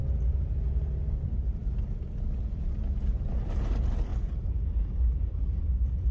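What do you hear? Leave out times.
Off-road vehicle driving over sand dunes, heard from inside the cabin: a steady low engine and drivetrain rumble, with the engine note rising and falling in pitch several times as the revs change.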